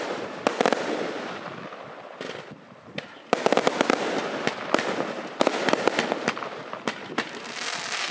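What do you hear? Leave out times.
Daytime colored-smoke fireworks going off in rapid volleys of bangs and crackling, with short lulls between volleys.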